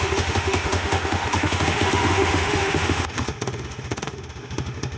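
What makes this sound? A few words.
mini bike engine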